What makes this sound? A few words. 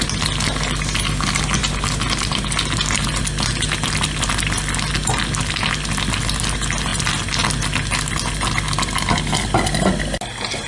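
boiling stew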